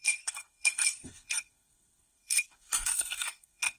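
Metal spoon clinking against a glass bowl as salad dressing is scraped out of it: a run of sharp clinks with a short ring, a pause of about a second, then a quicker cluster of clinks.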